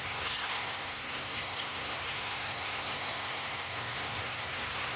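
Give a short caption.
Water spraying steadily from a brush-type pet shower head onto a tiled floor, a constant hiss with a steady low hum underneath.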